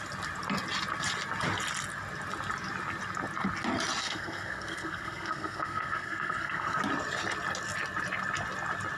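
Chicken macaroni soup simmering and sloshing in a rice cooker's inner pot as a metal ladle stirs it. The ladle clinks against the pot now and then, most sharply about half a second in and about three and a half seconds in.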